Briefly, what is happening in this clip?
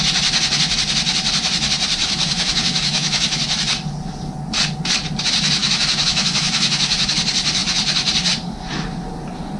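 Rusty steel hand tool being scrubbed by hand to clean it: a steady dry scratching in long spells.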